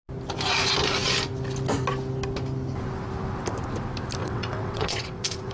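Small steel screws and metal parts clicking against a stainless steel table top as an instrument case is unscrewed: a short rustle about a second in, then a few scattered sharp clicks over a faint steady low hum.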